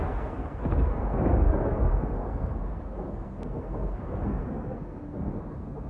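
Deep, rolling rumble of thunder, swelling to its loudest about one and a half seconds in and then rumbling on more quietly.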